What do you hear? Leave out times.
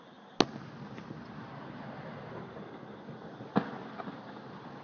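Aerial firework shells bursting overhead.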